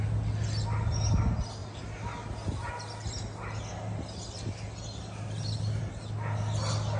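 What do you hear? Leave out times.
Birds chirping on and off over a steady low hum.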